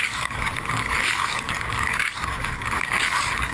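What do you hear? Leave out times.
Dishwasher in its wash cycle: water jets spraying and splashing over the racks and dishes, a steady hiss with uneven surges, and a low hum underneath.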